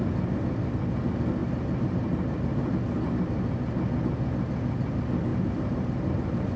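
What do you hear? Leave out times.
Interior sound of a 1999 NovaBus RTS transit bus: its Cummins ISC inline-six diesel running steadily, heard from inside the passenger cabin.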